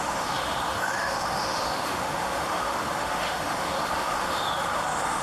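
Small garden birds calling faintly: scattered short, high chirps and call notes over a steady background hiss.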